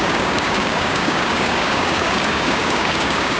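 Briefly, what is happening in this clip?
Heavy rain falling steadily, splashing into puddles and onto water-filled plastic drums.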